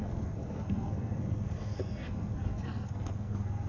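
A boat's outboard engine idling with a steady low hum, under faint voices from across the water.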